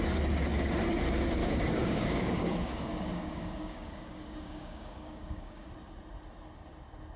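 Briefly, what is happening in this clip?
Class 185 diesel multiple unit passing through at line speed without stopping.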